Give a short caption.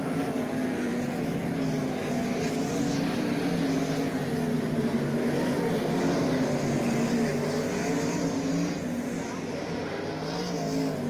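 A field of 410 sprint cars' V8 engines running together as the cars circle a dirt oval. The pitch rises and falls continuously as the pack goes around.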